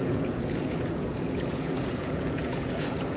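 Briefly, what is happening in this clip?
Sea water lapping and trickling against the hull, a steady wash of noise.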